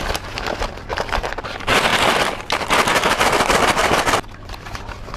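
Paper shaker bag crinkling as a plastic packet of braised beef is emptied into it. The bag is then shaken hard for about two and a half seconds, its crispy rice crackers and twisted dough sticks rattling and crackling inside.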